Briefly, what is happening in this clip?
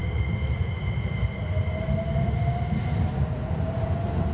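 Keikyu electric train pulling out of the station: a low rumble and wheel noise build up.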